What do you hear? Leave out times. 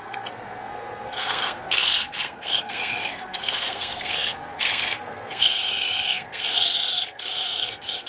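Electric wood lathe running with a steady hum while a hand-held gouge cuts the spinning wood blank, in repeated bursts of rough scraping and hissing shavings broken by short pauses.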